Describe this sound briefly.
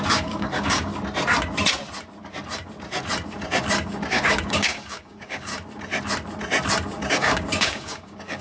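Allan Brothers 11 hp four-stroke hot bulb oil engine running on kerosene, giving a steady, rapid clatter of regular mechanical clicks and knocks.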